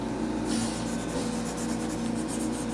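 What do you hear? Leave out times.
Pencil shading on sketchbook paper: a steady scratchy rubbing of back-and-forth strokes that swells and eases as the hand works, over a steady low hum.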